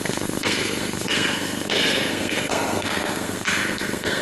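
A string of faint, sharp taps, irregularly spaced at about one to two a second, each with a short hissy tail.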